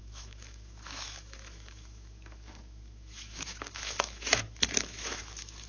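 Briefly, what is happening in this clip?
Hands kneading and stretching a thick slime mixed with clay and glitter. It gives irregular sticky crackles and pops.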